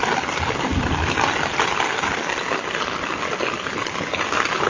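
Floodwater gushing: a steady, unbroken rush of water.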